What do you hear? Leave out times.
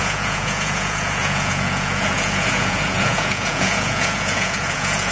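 A 50 hp four-wheel-drive compact tractor's diesel engine runs steadily under load, pulling a rear-mounted rotary tiller that churns through dry soil.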